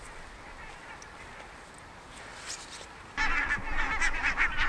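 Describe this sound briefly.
A flock of geese flying overhead, many birds honking at once in a dense, continuous clamour.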